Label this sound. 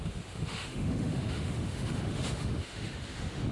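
wind noise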